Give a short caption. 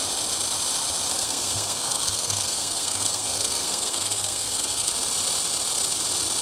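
A 'Hundehaufen' snake-type novelty firework burning with a steady hiss as it pushes out its dark ash worm.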